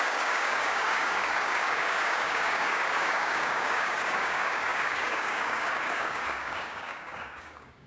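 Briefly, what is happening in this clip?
A packed chamber of parliamentarians applauding.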